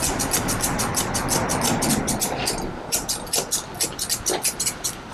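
Blending shears snipping the fur of a cat's paw in quick, faint runs of about five snips a second, with a short pause about three seconds in.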